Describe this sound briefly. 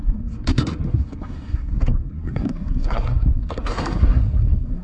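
Handling knocks and rustles in a small aluminium boat.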